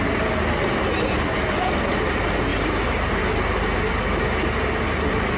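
Steady rumble and rail noise of a London Underground Jubilee line train running, heard from inside the carriage, with a low hum under it.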